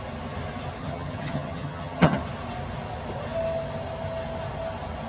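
Steady low background hum in a kitchen, with one sharp knock of kitchenware a little over one and a half seconds in and a faint steady tone for about a second and a half in the second half.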